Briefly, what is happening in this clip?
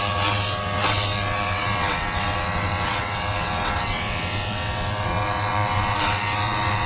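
Electric hair clippers buzzing steadily as their blades cut short hair at the back and sides of the head.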